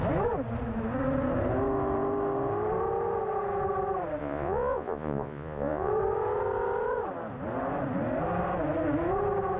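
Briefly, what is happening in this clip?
6-inch FPV racing quadcopter's brushless motors and propellers whining, heard from its onboard camera, the pitch rising and falling as the throttle changes.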